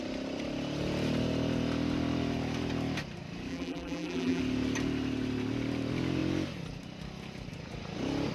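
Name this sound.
go-kart engine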